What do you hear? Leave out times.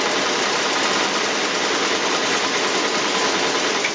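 Multi-needle commercial embroidery machine stitching at speed, a loud, fast, steady rattle of the needle bar. It is sewing the black outline detail, the last colour of the design.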